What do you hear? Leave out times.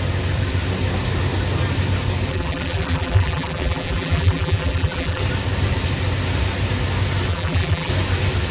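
A metal wok spatula stirring and scraping a curry in a carbon-steel wok.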